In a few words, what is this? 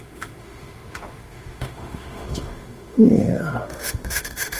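fiberglass pen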